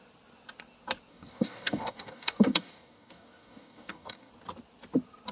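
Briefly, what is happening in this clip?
Small metal clicks and clinks of a bimini top's frame fitting being handled and set into its deck hinge mount on the boat's gunwale.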